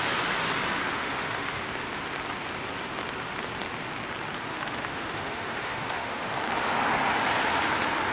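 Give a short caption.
Steady hiss of rain and wet city traffic.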